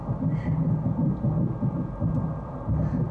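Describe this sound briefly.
Ultrasound machine's Doppler audio of an early embryo's heartbeat: fast, regular pulses at about 160 beats a minute. The doctor calls the rhythm regular and normal.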